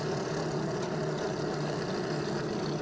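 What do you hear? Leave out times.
Heng Long M1A2 Abrams RC tank driving, its sound unit playing a steady running-engine sound along with the noise of its drive and tracks.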